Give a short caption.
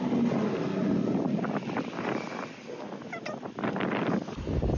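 Wind buffeting the microphone.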